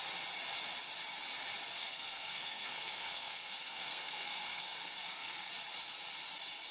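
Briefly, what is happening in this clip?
Turbojet engine of a truck-mounted decontamination machine running steadily at high power, blasting its exhaust and spray over passing armoured vehicles, with a loud roar and a strong high whine.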